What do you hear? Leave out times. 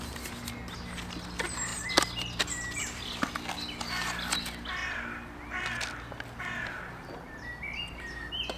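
Wild birds calling and chirping outdoors, a mix of harsher calls and short high chirps, with a few light clicks and knocks as silicone and metal baking inserts are handled.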